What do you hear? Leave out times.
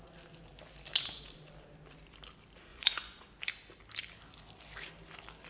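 Close-miked eating: biting and chewing pieces of luchi (puffed deep-fried flatbread) dipped in aloo dum potato curry, heard as a string of short sharp mouth clicks and bites.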